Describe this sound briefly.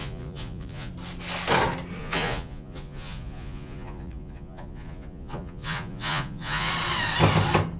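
Cordless drill driving pocket screws into the joints of a wooden door frame, in several short runs.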